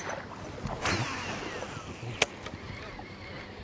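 Fishing rod and reel casting a lure: a click as the cast starts, a short swish of line with a falling whistle about a second in, then one sharp tick about two and a half seconds in.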